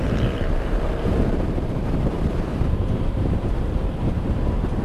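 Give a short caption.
Yamaha motorcycle engine running on the move.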